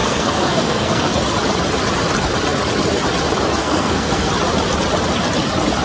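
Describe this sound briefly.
River rapids rushing over rocks and splashing around people sitting in the current, close to the microphone. The roar is loud and steady and cuts in and off suddenly.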